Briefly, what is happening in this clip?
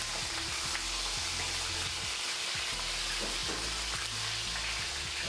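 Tuna fillets sizzling steadily as they sear in hot oil in a frying pan.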